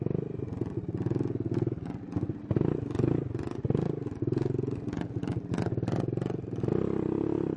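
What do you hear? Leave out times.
Straight-piped 110cc Chinese quad's small single-cylinder engine running loudly on a rough, muddy trail.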